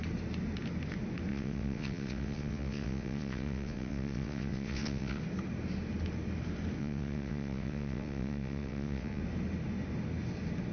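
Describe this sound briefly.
A steady low mechanical hum, with a few faint crinkles and clicks from a small plastic seed packet being handled.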